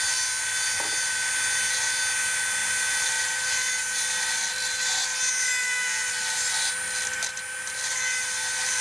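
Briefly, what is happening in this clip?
Dremel rotary tool with a diamond bit running at a steady high-pitched whine, grinding out a titanium nitride drill bit broken off inside a broken bolt in a transfer case output shaft.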